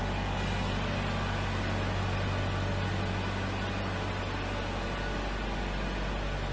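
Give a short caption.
Kubota L4701 compact tractor's four-cylinder diesel engine running steadily while it handles a pallet on its forks.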